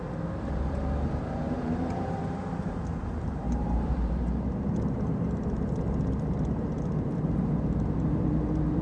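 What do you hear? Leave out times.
Car driving at highway speed, heard from inside the cabin: a steady engine hum and tyre and road rumble.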